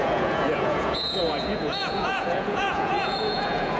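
Referee's whistle blown about a second in to start the wrestling, over the steady noise of a large arena crowd, followed by a run of short squeaks from wrestling shoes on the mat as the wrestlers tie up.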